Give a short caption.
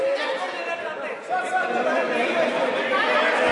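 Many voices talking and calling out over one another in a large chamber: an uproar among members of parliament, with no single speaker holding the floor.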